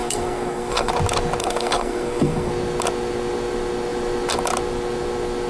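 Scattered light clicks and taps of hands handling a compound bow while its arrow rest and sight are being adjusted, a few irregular clicks a second or more apart with a close pair near the end. A steady faint hum runs underneath.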